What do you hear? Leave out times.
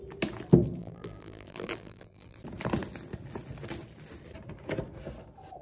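Clear plastic shrink-wrap on a cardboard headphone box crinkling and tearing as it is peeled off.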